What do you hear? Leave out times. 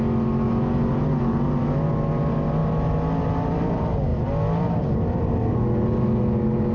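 B-Modified dirt-track race car's V8 engine running hard, heard from inside the cockpit.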